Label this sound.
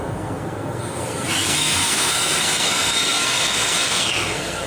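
sink faucet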